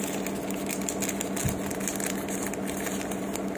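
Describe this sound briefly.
Burger wrapping paper crinkling and rustling as it is folded around a sandwich by hand, in scattered crackles.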